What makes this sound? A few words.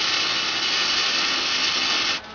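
welder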